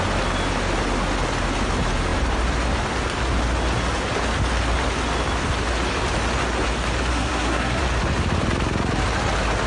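Landslide debris pouring down a steep hillside: a steady rushing noise over a low rumble, with a few faint knocks of falling rock.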